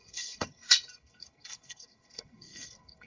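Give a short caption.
Scratching and clicking of a metal blade and straightedge worked against a fresh plaster wall.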